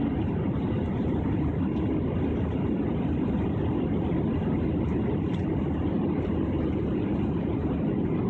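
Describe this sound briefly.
Steady drone of a jet airliner's engines and rushing air, heard inside the passenger cabin during the climb after takeoff.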